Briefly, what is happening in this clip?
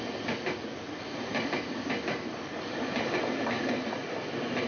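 Meitetsu red electric commuter train running past close by, its wheels clacking over rail joints in quick groups.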